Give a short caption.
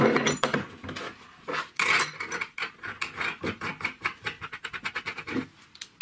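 Steel parts handled on a wooden workbench: angle brackets, washers and a nut clinking and being set down, and a steel tube knocking and sliding on the wood, in irregular knocks and short scrapes.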